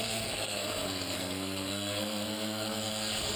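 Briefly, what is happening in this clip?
Pocket bike's small two-stroke engine, heard from on board, revving up and easing off again and again as the throttle is opened and closed through the turns.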